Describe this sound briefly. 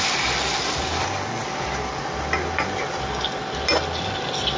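Bitter gourd and onion-tomato masala sizzling in a frying pan.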